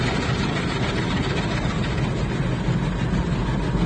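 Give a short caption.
Tunnel car wash heard from inside a car's cabin: a steady rush of water spray on the car over a constant low hum of machinery.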